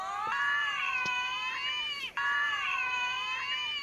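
High-pitched, drawn-out squealing cries, two long ones with a short break about two and a quarter seconds in.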